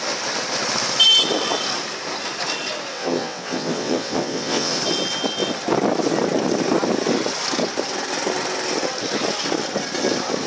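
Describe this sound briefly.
Small vehicle engine running with a steady rattle while the vehicle moves slowly through busy street traffic, with a few short high-pitched tones over it.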